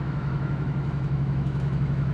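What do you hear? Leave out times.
Class 156 diesel multiple unit heard from inside the passenger saloon while under way: the steady drone of its underfloor Cummins diesel engine over the running noise of the train.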